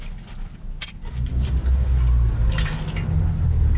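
Water draining and dripping from boiled crawfish and sausage in a metal strainer into the pot below, with light clicks from the metal. A low rumble comes in about a second in and is the loudest part.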